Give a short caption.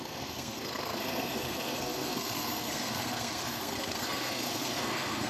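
Eurocopter EC135 air ambulance helicopter flying overhead just after take-off.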